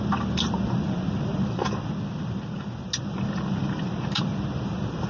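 Eating sounds: about six sharp, brief mouth clicks and smacks, spaced a second or so apart, as spoonfuls of soft-serve ice cream are eaten from a plastic spoon, over a faint steady low hum.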